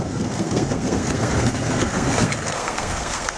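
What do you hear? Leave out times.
Engine of a tracked snowcat running under load as it ploughs through deep snow, over a steady rushing hiss.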